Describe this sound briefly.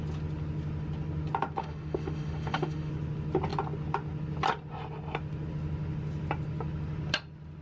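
Steel transmission parts of a T5 manual gearbox clinking, tapping and knocking as the gearbox is taken apart by hand.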